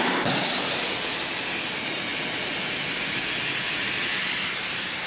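Oxy-fuel brazing torch being lit: the flame catches with a sudden burst just after the start, then burns with a steady hiss that eases slightly near the end.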